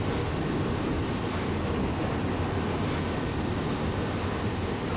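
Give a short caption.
Paddle steamer's steam engine running, a steady dense mechanical noise with a high hiss that comes and goes.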